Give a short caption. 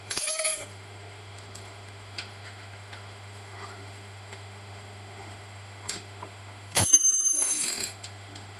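Metal parts and tools clinking while a manual ROPP capping machine's handwheel and handle are fitted: light ticks and taps.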